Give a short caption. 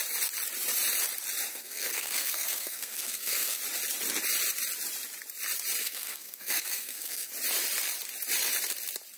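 Footsteps crunching through dry leaf litter and undergrowth: an irregular run of crackling crunches as someone walks through the brush.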